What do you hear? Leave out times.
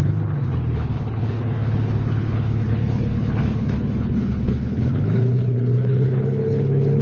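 BMW 530d F10 diesel heard through an aftermarket Maxhaust active sound system with two sound actuators, giving a deep V8-like exhaust note in place of the diesel's own sound.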